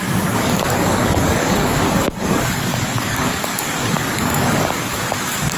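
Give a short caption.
Light rain: a steady hiss with scattered drops ticking sharply and irregularly on hard surfaces.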